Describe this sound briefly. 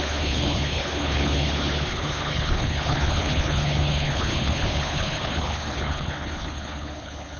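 Mahindra 575 DI tractor's diesel engine labouring steadily under heavy load as it hauls a trolley heaped with sand through loose sand.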